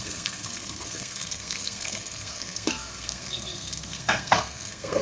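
Sliced onions sizzling in hot oil in a metal cooking pot, a steady hiss, with a few sharp knocks and scrapes of the pot being stirred, the loudest a pair near the end.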